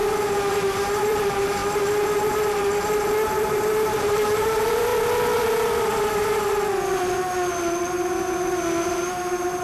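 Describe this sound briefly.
LOBIT 300GT quadcopter's brushless motors and propellers whining steadily in flight, the pitch moving with throttle.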